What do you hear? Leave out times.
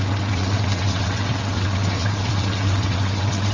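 Tomato-based chicken afritada sauce simmering in a wok on a gas burner: a steady soft bubbling hiss as it boils down to thicken, over a steady low hum.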